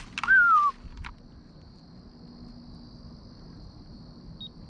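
Steady high-pitched trill of insects. About half a second in, a short falling whistle-like call is the loudest sound.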